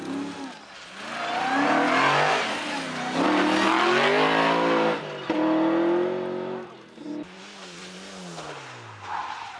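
Rally car engines on a tarmac stage: one car accelerates hard away from a junction, its engine note rising through two gears with a short break at the change, then near the end another car's engine falls in pitch as it slows for the corner.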